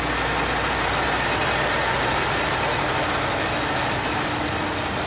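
Echigo TOKImeki Railway ET122-1000 series diesel railcar pulling away from the platform, its engines running steadily under load as it passes close by.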